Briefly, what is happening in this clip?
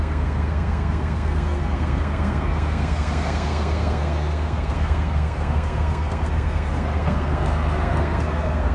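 Outdoor ambience dominated by a steady low rumble of road traffic.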